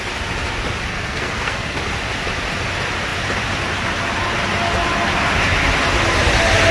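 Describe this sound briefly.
Hurricane winds rushing through a tall bamboo thicket and trees: a steady rush of noise that swells and eases with the gusts.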